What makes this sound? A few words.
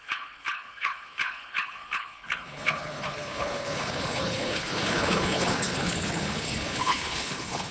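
car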